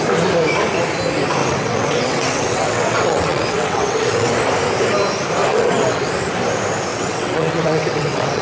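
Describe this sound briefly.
Several electric RC cars racing in a reverberant sports hall, their motors whining up and down in pitch as they accelerate and brake, with a few sharp knocks from cars hitting each other or the track markers.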